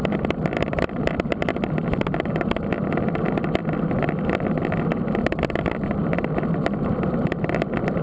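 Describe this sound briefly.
Steady rush of wind on the camera's microphone, mixed with the hum of a knobby mountain-bike tyre rolling on asphalt.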